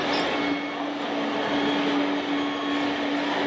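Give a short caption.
Busy exhibition-hall din: a crowd chattering, with a steady low drone running throughout and a few faint short high beeps.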